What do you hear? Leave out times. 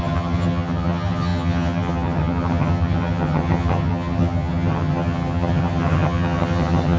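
Steady din of heavy construction machinery: a crawler bulldozer's diesel engine working under load as it pushes soil and rock, with a wheel loader and a dump truck running nearby.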